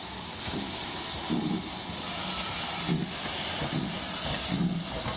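Steam locomotive, a GWR 5600-class 0-6-2 tank engine, moving slowly past with a steady loud hiss of escaping steam and a soft low beat repeating roughly once a second.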